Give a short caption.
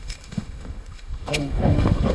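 Wind rumbling on the microphone and water lapping at the boat while a gill net is hauled in over the side.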